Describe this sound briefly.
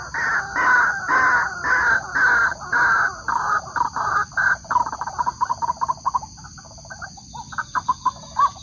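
White-breasted waterhen calls.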